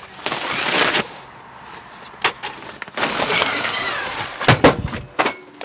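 Goods being unloaded from a cargo trailer: plastic bags and wrapping rustling as they are handled, a few sharp clunks about four and a half seconds in, then a loaded hand truck rolling off on pavement near the end.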